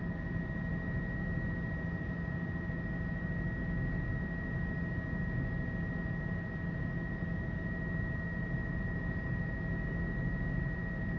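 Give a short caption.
Helicopter cabin noise in steady cruise flight, heard inside the cabin: a constant engine and rotor drone with a steady high whine over it.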